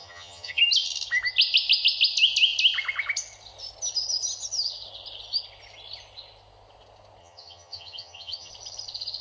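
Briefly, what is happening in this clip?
Songbirds singing.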